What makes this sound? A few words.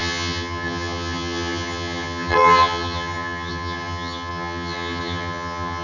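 car horn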